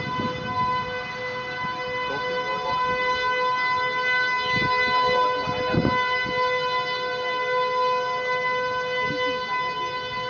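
Outdoor tornado warning siren sounding a long steady tone, warning of the tornado on the ground. Irregular low rumbles come and go under it, the strongest about six seconds in.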